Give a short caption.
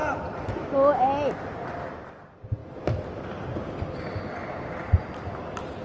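A celluloid-plastic table tennis ball clicking off the rackets and the table.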